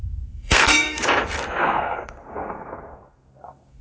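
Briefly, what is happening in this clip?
A Rossi R92 lever-action rifle chambered in .357 Magnum fires .38 Special +P rounds.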